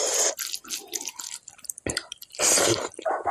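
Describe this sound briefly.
Close-miked chewing and crunching of a handful of rice and bharta, with irregular wet mouth clicks and crunches.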